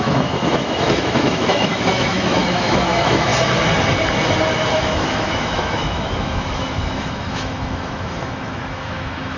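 VIA Rail passenger train's coaches rolling past close by on the rails, a continuous rumble of wheels on track, then the train pulling away and its sound slowly fading over the last few seconds.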